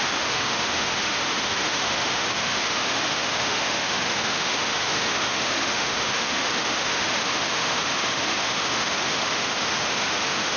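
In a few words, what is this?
waterfall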